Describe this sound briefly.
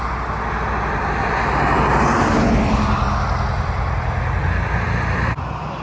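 Highway traffic passing.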